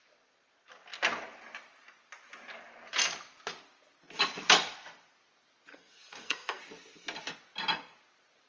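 Wire dish racks of a countertop dishwasher slid in and out and rattled by hand: about six short rattling slides, the loudest a little past the middle.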